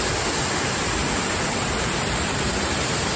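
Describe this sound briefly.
Wide, low curtain waterfall pouring over a rock ledge into a pool, heard up close: a steady, full rush of falling water.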